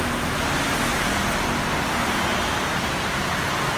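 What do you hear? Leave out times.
Steady traffic on a wide multi-lane city road: a dense stream of motorbikes and cars passing, their engines and tyres blending into a constant wash of noise.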